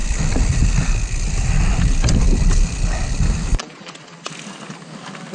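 Mountain bike ridden fast down a dirt forest trail, heard from a helmet-mounted action camera: heavy wind rumble on the microphone and tyres rolling over dirt and gravel, with occasional sharp knocks and rattles from the bike. About three and a half seconds in it cuts abruptly to a much quieter outdoor background, and a man says a short word near the end.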